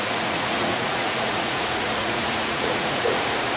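Steady background hiss of the room and recording, with one faint short sound a little past two and a half seconds in.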